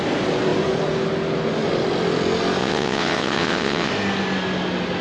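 Engine of a passing motor vehicle, a steady hum that swells in the middle and drops slightly in pitch as it goes by, over street background noise.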